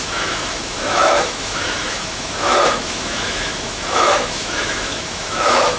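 A man breathing hard with the effort of resistance-band Romanian deadlifts: a short, sharp exhale about every one and a half seconds, four in all.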